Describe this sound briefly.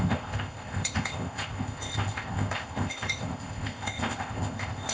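Miele WS 5405 front-loading washing machine's drum turning, its motor humming under a busy clinking and knocking from the load of a jacket and trainers.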